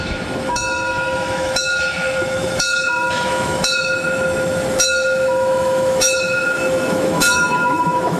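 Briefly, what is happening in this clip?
750 mm narrow-gauge steam train running, heard from the coach: a steady low rumble of wheels on rails.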